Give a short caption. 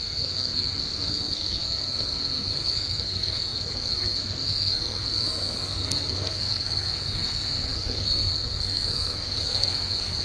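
Steady high-pitched insect chorus of crickets in the woods, running without a break.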